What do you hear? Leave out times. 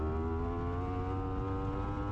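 Yamaha R1 inline-four engine at high revs heard from on board at speed, its note climbing and stepping as it pulls through the gears.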